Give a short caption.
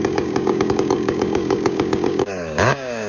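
Large ported chainsaw cutting through a big hardwood log.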